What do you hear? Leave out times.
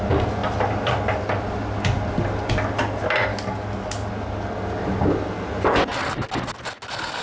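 Scattered metal clinks and knocks from a chain hoist and its chain being handled against a steel hull plate, over a steady low hum.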